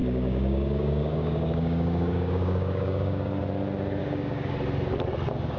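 Mitsubishi Lancer Evolution VIII's turbocharged four-cylinder engine pulling under acceleration, its pitch rising for about three seconds and then holding steady.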